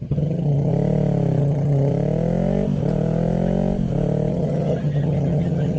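Sport motorcycle engine idling at the lights, then pulling away hard, with the exhaust baffle fitted. The revs rise and drop with a short break at each of several upshifts before settling to a steady cruising note.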